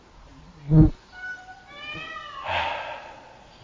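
A short, loud low voice-like sound about half a second in, then a high-pitched drawn-out cry whose pitch falls near the middle.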